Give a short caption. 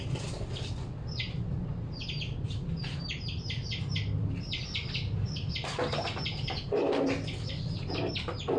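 Small birds chirping rapidly and almost without pause, over the splashing and sloshing of water in tubs as clothes are washed by hand.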